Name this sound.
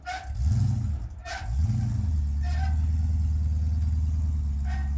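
car engine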